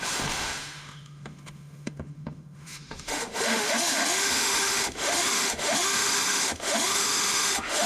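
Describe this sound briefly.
Bosch cordless drill boring small pilot holes through a fibreglass bumper.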